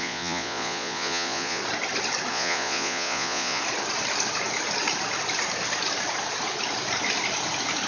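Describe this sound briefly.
Hail storm: hailstones falling steadily on a wooden deck and yard, a dense, even hiss of countless small hits.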